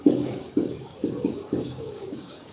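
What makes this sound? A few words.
writing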